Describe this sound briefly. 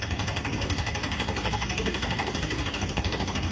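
Borewell rig drilling with a down-the-hole air hammer: a fast, steady pounding as the bit hammers into rock, over the rig's engine and compressor, with compressed air blasting cuttings out of the hole.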